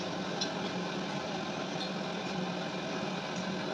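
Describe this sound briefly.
A steady engine-like hum.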